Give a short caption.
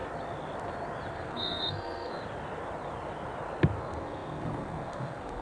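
Steady background noise of an open field.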